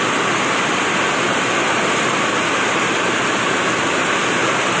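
A steady rushing hiss, even and unbroken, with no clicks or changes.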